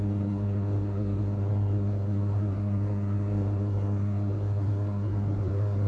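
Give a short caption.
Piston engine and propeller of a small single-engine plane in cruise flight, a steady unchanging drone heard from inside the cabin.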